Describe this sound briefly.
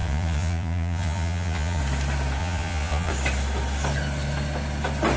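Mini crawler excavator's diesel engine running steadily under work.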